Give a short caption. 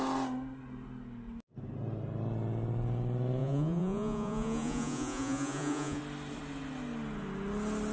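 An Infiniti G37x sedan's 3.7-litre V6 with ISR test pipes and a custom single-exit exhaust, accelerating on rolls. The engine note climbs in pitch and falls back again several times, with steadier running in between.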